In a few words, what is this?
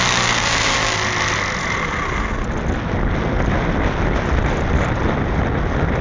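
model airplane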